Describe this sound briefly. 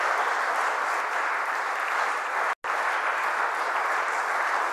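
Large concert audience applauding.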